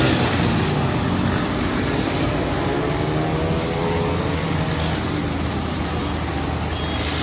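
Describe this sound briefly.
Floodwater rushing along a street.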